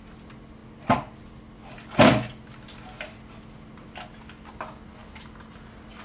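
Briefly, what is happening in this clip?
Scattered knocks, clicks and clunks of the intake manifold being worked loose and lifted out of a Toyota V8's engine bay.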